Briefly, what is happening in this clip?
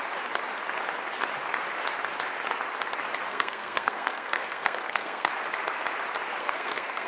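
Audience applauding, a steady dense mass of many individual claps with no letup.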